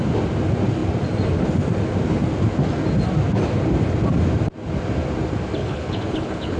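Electric MEMU passenger train running: a steady rumbling noise with irregular knocks of the wheels and coach. A little over four seconds in it cuts abruptly to a quieter steady noise with a few faint high chirps.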